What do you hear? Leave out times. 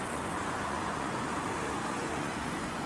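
Volvo FH articulated lorry's diesel engine and tyres as it passes close by and pulls away, the sound thinning as it goes.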